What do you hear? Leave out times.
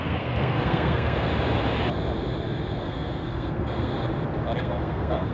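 Twin-engine jet airliner climbing out after takeoff, with steady turbofan engine noise.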